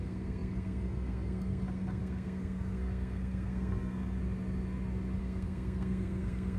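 Steady engine drone heard from inside a moving vehicle, with a constant low hum.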